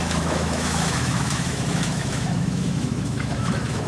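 Pool water splashing and sloshing as a young polar bear hauls itself out of the water onto the ledge, over a steady low hum.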